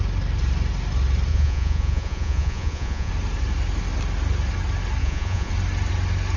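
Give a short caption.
1977 Mini 1000 Automatic's 998 cc A-series four-cylinder engine idling steadily.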